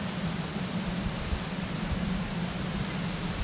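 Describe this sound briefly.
Steady outdoor background noise with a low hum and a faint high hiss, and a few faint, short chirps.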